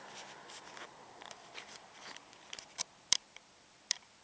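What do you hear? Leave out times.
Irregular sharp clicks and ticks from a handheld camera being handled as it pans, over faint background hiss.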